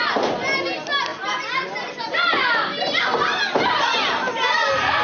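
Children in the crowd shouting and talking over one another, several high voices overlapping.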